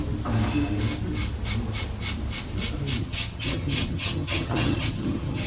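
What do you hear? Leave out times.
Karve CB safety razor scraping through lathered stubble on the cheek and neck in many short, quick strokes. The blade is well used and no longer cutting the hair as smoothly, though the shave is still close.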